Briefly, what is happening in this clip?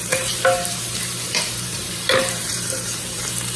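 Onion rings sizzling in oil as they brown in a slow cooker pot, stirred with a wooden spatula that clicks and scrapes against the pot now and then.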